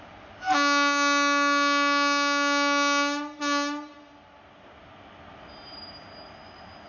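Indian Railways WAP-4 electric locomotive's horn: one long steady blast of about two and a half seconds, then a short second blast, over the steady running noise of the train pulling out.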